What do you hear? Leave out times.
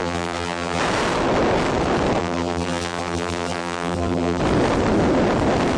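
Steady wind rush over the onboard microphone of an FPV model plane gliding with its motor throttled back: a dense, even noise with no motor tone heard.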